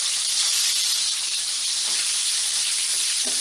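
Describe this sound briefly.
Fish pieces frying in hot coconut oil, a loud, steady sizzle. The cook takes this noisy sizzling as the sign that the fish is not yet cooked or browned.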